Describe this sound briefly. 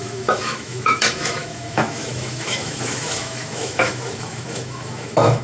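Hot oil tempering sizzling loudly as cooked toor dal is poured into it.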